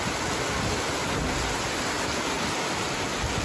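Heavy rain falling steadily on paved ground, an even hiss with no breaks.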